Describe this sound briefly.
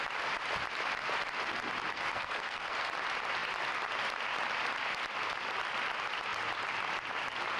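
Audience applauding: many hands clapping in a dense, steady wash.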